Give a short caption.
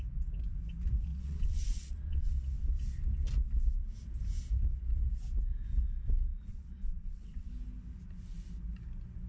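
Road noise and engine rumble inside a moving car's cabin, with scattered knocks and rattles.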